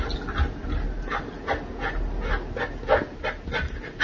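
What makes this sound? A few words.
eating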